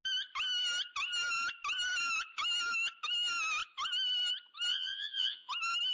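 An animal calling: a rapid run of about nine short, high-pitched calls, each held at a steady pitch, starting a moment in.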